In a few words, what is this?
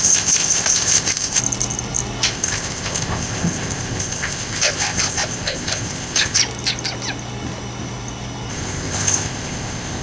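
kitten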